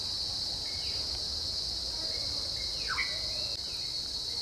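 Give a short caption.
Steady night-time insect chorus, a continuous high-pitched trill.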